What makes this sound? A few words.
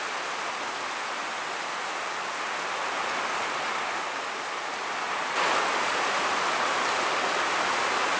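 water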